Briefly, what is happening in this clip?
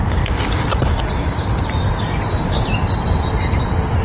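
Small birds chirping over a steady low outdoor rumble.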